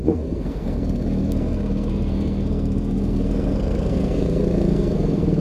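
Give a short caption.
Sport motorcycle engine running steadily while riding slowly over a rough dirt road.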